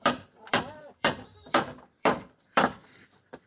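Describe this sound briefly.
Goats bleating.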